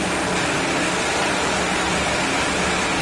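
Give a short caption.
Diesel-electric locomotive R133 running as it draws a train of passenger carriages in along the platform.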